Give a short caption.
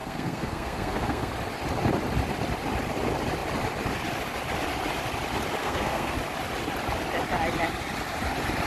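Surf breaking and washing up a sandy beach in a steady wash, with wind buffeting the microphone.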